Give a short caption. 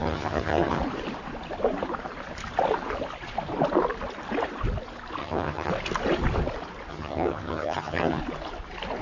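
Kayak paddling: a double-bladed paddle dipping into the water.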